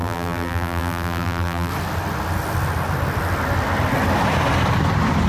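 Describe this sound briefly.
A car passing by.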